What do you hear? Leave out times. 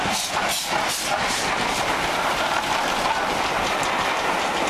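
A pair of steam locomotives, LMS Black Five 45231 and LNER K1 62005, passing at speed with a train of coaches.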